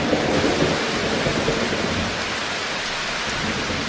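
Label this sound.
thunderstorm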